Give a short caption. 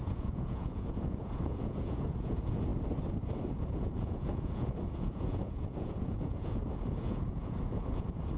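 Steady low rumble of wind buffeting a hood-mounted action camera's microphone on a moving car, mixed with the car's road noise.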